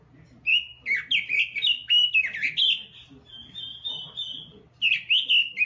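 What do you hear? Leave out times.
Caged Pekin robin (red-billed leiothrix) singing vigorously.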